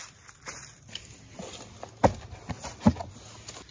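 Footsteps on the ground, a few scattered steps with two louder thuds a little past the middle.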